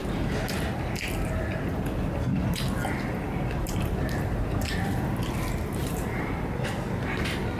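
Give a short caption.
Close-miked eating: a person chewing mouthfuls of rice and curry with many small mouth clicks and smacks, and fingers mixing rice and curry on a steel plate.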